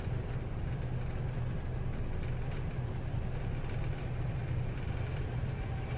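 Truck engine running steadily as the lorry drives along a highway, heard from inside the cab: a loud, low drone with road noise over it.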